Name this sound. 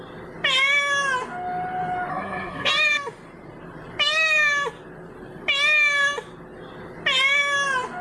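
cat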